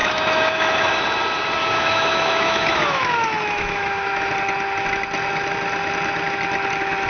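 Electric hand mixer running, its beaters whisking egg whites, with a steady motor whine. The pitch drops about three seconds in and holds at the lower note.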